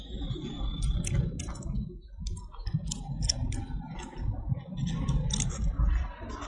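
A baby macaque chewing and biting into a small fruit: irregular crisp clicks and crunches, most of them between about one and six seconds in, over a steady low rumble.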